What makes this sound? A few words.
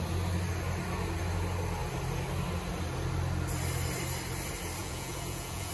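diesel train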